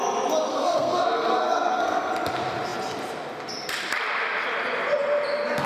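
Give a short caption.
Futsal game in an echoing sports hall: players shouting and calling to each other, with the ball being kicked and bouncing on the court floor.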